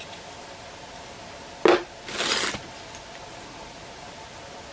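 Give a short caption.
Unpacking a cardboard box stuffed with crumpled newspaper and bubble wrap: a long stretch of rustling and crinkling, with a few separate sharp clacks before and after as hard plastic toy parts are picked out and handled.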